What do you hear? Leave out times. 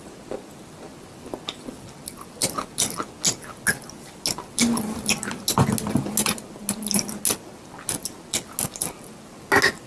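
Pieces of baked clay pot coated in white khadi chalk paste being bitten, crunched and chewed, with sharp separate cracks.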